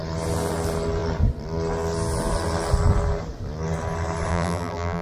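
An engine running with a steady drone, with two brief low bumps about one and two and a half seconds in.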